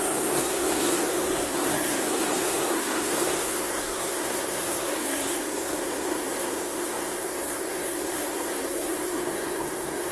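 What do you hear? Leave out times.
Self-service car wash machine spraying through its hand lance.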